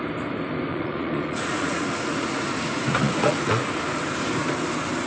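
Steady hiss from the stove and the pot of soup heating on it, growing fuller and brighter a little under one and a half seconds in.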